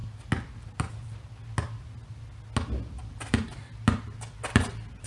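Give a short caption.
Basketball dribbled on a concrete driveway.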